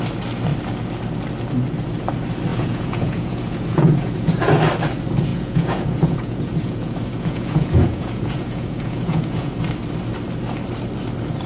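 Beaten egg with diced ham and turkey frying in butter in a nonstick skillet, a soft steady sizzle and crackle. A few light knocks of a silicone spatula against the pan come around four to eight seconds in.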